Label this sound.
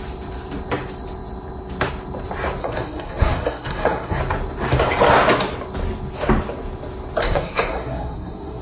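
plastic toy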